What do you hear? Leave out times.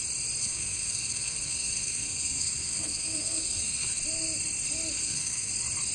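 Frogs croaking in about four short runs of several calls each, over a steady high chorus of crickets and other insects.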